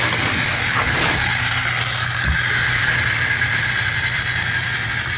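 Boe-Bot robot's two continuous-rotation hobby servos running steadily as it drives across carpet: a whirring gear whine with a low hum and a couple of faint clicks. It cuts off suddenly at the end.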